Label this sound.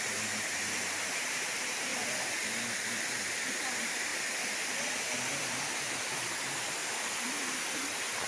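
waterfall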